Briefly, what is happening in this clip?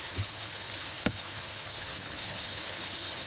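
Steady rain falling, with irregular sharp taps of large drops landing close by.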